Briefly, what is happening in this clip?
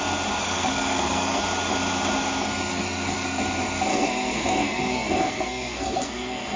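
Stepper motors of a Prusa i3 MK2S 3D printer whining as they drive the print head and bed through their moves, the pitch jumping with each move.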